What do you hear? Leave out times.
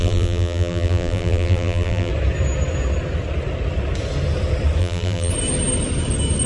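City bus running as it pulls in to the stop, a steady low engine rumble.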